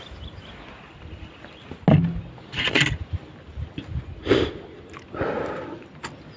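A sharp crunching crack about two seconds in, then several short crunchy bursts about a second apart: someone biting into and chewing a pickled cucumber close to the microphone.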